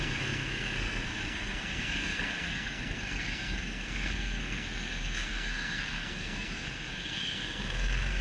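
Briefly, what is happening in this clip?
Go-kart motor running at speed, its note rising and falling as the kart goes through the corners.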